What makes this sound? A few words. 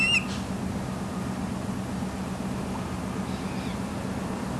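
osprey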